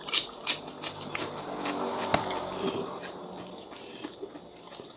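Close-up crunching and chewing of raw vegetables (cucumber and mustard greens): a quick run of crisp crunches in the first second and a half, then softer chewing with a faint low hum.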